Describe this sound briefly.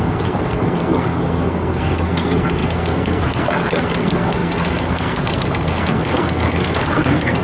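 A boat motor hums steadily at idle, with water lapping and trickling around the hull.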